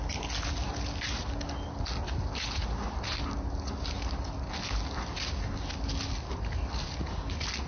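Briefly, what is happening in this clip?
Footsteps crunching and rustling through frosted dry fallen leaves: many irregular short crackles over a low steady rumble.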